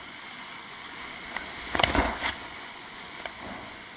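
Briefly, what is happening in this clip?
Whitewater rapids of an alpine river rushing steadily around a kayak.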